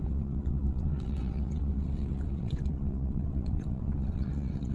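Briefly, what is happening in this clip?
A man chewing a mouthful of barbecue, with faint, scattered small mouth clicks, over a steady low hum in a car's cabin.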